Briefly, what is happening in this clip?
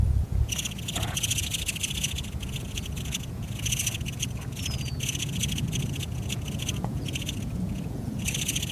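Female velvet ant (Mutillidae) squeaking.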